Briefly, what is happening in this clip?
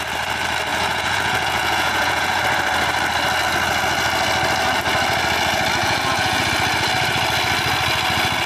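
Single-cylinder diesel engine of a walk-behind power tiller running steadily while the machine works through deep mud and water in a flooded paddy field.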